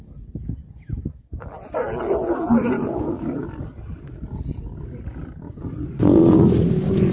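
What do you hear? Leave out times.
A pride of lions growling and squabbling as they feed together on a kill.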